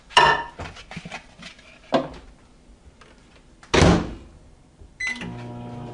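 A bowl knocks onto the turntable of an LG over-the-range microwave, a smaller knock follows, and the door shuts with a loud thump about three and a half seconds in. A short keypad beep, then the microwave starts heating with a steady low hum.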